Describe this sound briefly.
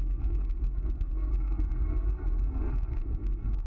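Kick scooter's wheels rolling fast over a gravel road, a steady loud rumble, with wind on the microphone.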